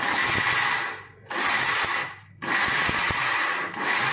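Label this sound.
mixer grinder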